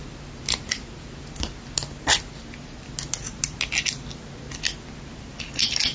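Scattered small metal clicks and taps of a steel 1/4-inch hex bit and a knurled bit-holder adapter being handled, as the bit is pushed into the adapter's hex socket, with a quick run of louder clicks near the end.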